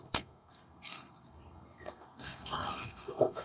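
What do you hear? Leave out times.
Caulking gun dispensing glue.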